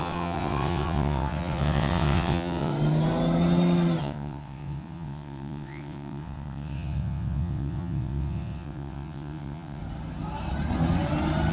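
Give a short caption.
Unimog truck engine revving up and falling back in repeated surges, working under load to tow a stuck 7-ton Unimog out of deep sand.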